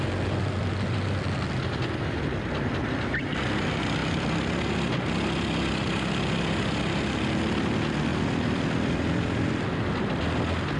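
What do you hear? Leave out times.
Endurance kart engine on a flying lap, revving up and down in long sweeps as it accelerates out of corners and lifts off for the next ones. A steady rush of noise runs underneath, as heard from a camera mounted on the kart.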